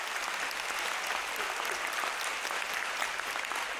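Audience applauding: many hands clapping, dense and steady.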